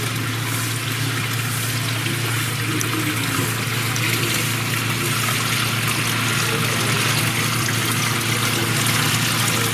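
Steady trickling and running of water in an otter pool, with a constant low hum underneath.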